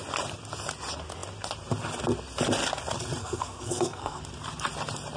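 Pages of a glossy paper catalogue being handled and turned: a soft rustle with a handful of short flicks and taps spread through.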